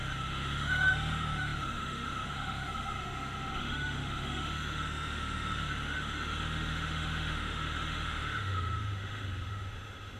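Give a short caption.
ATV engine running under way, its pitch rising and falling with the throttle over a steady high whine.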